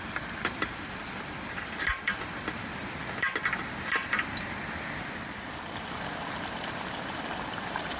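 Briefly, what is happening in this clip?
Hot oil sizzling and bubbling steadily as chicken deep-fries in a small pot on a camping gas stove.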